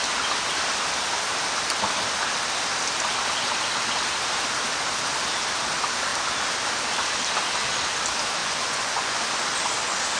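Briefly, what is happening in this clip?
Pencil lead scratching across notebook paper while writing, a faint, steady, grainy hiss. A few faint high chirps sound over it.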